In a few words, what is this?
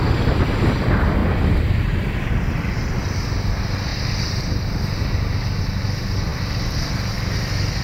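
RC airplane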